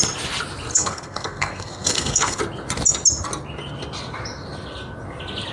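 Caged European goldfinches giving short, very high chirps several times, the loudest two in quick succession about two and a half seconds in, with bursts of wing fluttering as a bird moves about the cage.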